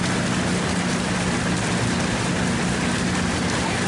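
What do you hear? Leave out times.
Water running and splattering steadily in a children's water play table, with a steady low hum underneath.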